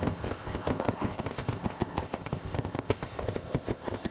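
Aerial fireworks shells bursting in a rapid barrage, many sharp bangs and crackles a second running into each other.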